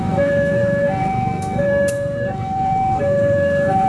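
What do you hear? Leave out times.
Railway level-crossing warning alarm sounding an even two-tone chime, alternating high and low without pause. Under it is the low running noise of a diesel locomotive passing close by on a shunting move.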